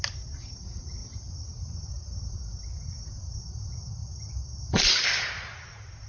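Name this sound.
rifle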